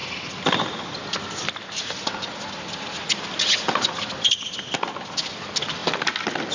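Tennis rally on a hard court: sharp pops of racket strings striking the ball and the ball bouncing on the court, coming roughly a second apart.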